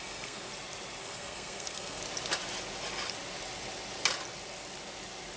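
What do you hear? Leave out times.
Eggs frying in oil in a skillet on high heat.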